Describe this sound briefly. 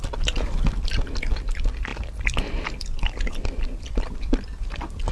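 A person chewing pieces of lemon: a run of irregular small wet mouth clicks.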